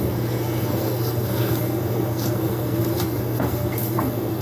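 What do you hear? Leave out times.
A steady low machine hum throughout.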